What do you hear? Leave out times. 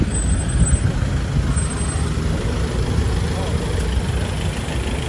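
Busy outdoor dining-street ambience: a steady low rumble under the chatter of people at the tables.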